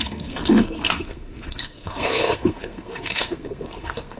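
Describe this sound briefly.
Close-miked wet eating sounds: soupy noodles slurped in and chewed, with irregular wet smacks and clicks and an occasional fork scraping the steel bowl.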